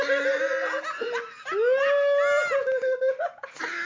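Loud, high-pitched laughter, with a long drawn-out cry about two seconds in.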